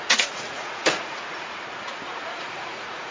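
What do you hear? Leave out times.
Street traffic ambience.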